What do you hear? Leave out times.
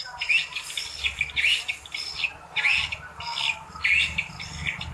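Swiftlets twittering.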